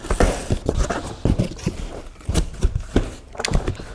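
A cardboard box being opened: a knife slitting the packing tape and the flaps pulled back, heard as a run of irregular scrapes, clicks and knocks of cardboard.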